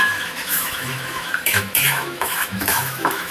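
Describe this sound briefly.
A ladle stirring green curry paste into coconut milk in a non-stick wok, with scattered knocks and scrapes against the pan.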